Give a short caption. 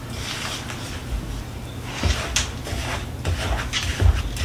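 Kitchen utensils and dishes being handled while preparing food.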